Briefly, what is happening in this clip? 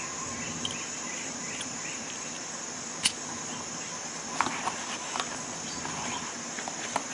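Scattered small clicks and clinks of metal tools and screwdriver bits knocking together as a multi-tool, ratchet and bit holder are packed into a nylon pouch, with fabric rustle. A steady high-pitched hiss runs underneath.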